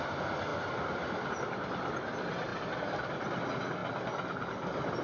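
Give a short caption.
Freight train passing behind a red electric locomotive.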